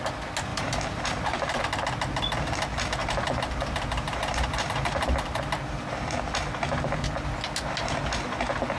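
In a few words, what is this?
game controller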